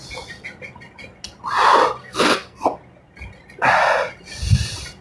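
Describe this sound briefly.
A man breathing hard through his open mouth, several loud, noisy breaths in a row, from the burning of an extremely hot chili chip.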